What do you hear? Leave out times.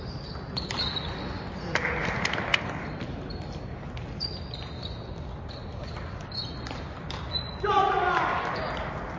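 Table tennis rally.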